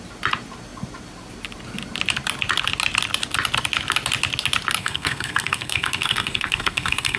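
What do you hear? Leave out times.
Typing on a TX60 60% mechanical keyboard with Zealio 62g tactile switches lubed with Krytox 105: a few single keystrokes.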